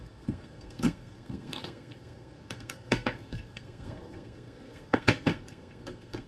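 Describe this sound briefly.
Irregular small clicks and taps as a mini Phillips screwdriver works out the screws holding the laptop's drive bracket and gloved hands handle the small metal and plastic parts.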